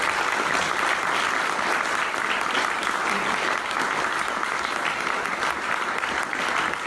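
An audience in a lecture hall applauding steadily.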